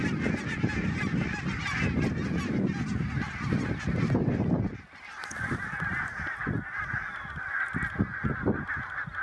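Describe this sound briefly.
A large flock of barnacle geese in flight, a dense chorus of short barking flight calls that keep the flock in contact.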